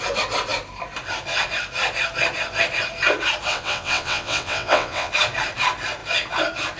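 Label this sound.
milling machine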